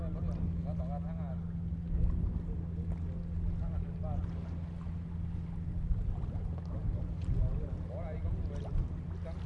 菓葉村, Huxi Township - Small fishing port
Small fishing port, In the dock, Tide
Zoom H2n MS+XY